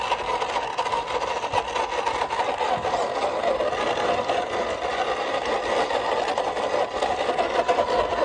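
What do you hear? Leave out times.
Electric motor and gear drive of a radio-controlled Toyota pickup crawler whining as it drives along a dirt trail. The whine rises and falls with the throttle and drops out briefly a couple of times.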